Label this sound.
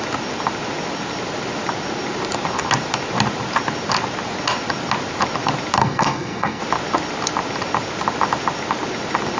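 lock pick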